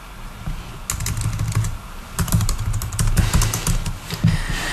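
Typing on a computer keyboard: a run of quick key clicks starting about a second in.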